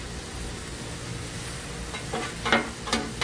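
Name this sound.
griddle spatula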